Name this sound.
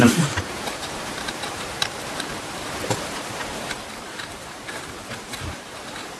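hot air station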